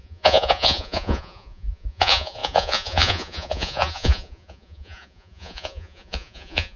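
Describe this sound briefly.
Hands fitting AA batteries into a plastic RC transmitter's battery compartment: irregular sharp clicks and taps with short bursts of rustling and crinkling, broken by pauses.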